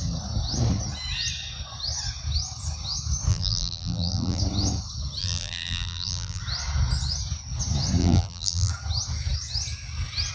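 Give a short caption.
Forest ambience.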